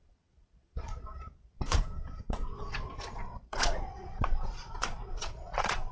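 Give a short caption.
Plastic laptop bottom cover being fitted and pressed down onto the chassis: handling rustle.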